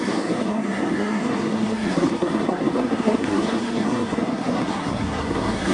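Bajaj Pulsar 150's single-cylinder engine running at a steady cruising speed of around 60 km/h, picked up by a helmet-mounted phone. The engine note breaks off briefly about one and a half seconds in, and a deeper rumble joins it near the end.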